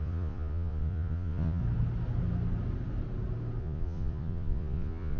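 Street traffic: a motor vehicle running close by, a steady low hum under general street noise.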